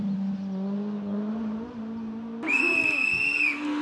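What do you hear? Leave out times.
Honda Civic Type R rally car's four-cylinder engine revving hard, its pitch rising and falling as it brakes into and accelerates out of tight corners, with tyre squeal.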